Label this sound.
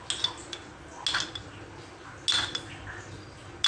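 spoon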